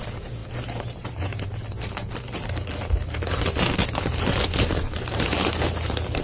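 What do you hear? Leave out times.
Plastic shipping pouch being snipped with scissors, torn and crinkled by hand in irregular bursts of rustling.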